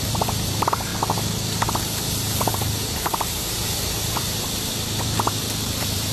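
Oil sizzling on a hot cast-iron takoyaki pan as it is swabbed into the wells, a steady hiss broken by small crackling pops every half second or so.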